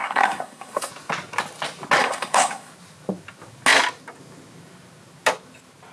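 Clicks and knocks of a 1/6-scale RocHobby Willys MB RC model's folding windshield frame being handled and folded down onto the hood: a brief rustle, a quick run of sharp clicks, a louder knock about three and a half seconds in, and a single click near the end.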